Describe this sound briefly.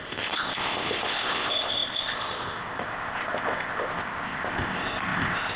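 Sixth-generation Chevrolet Camaro heard from the cabin. Clicks and knocks come first.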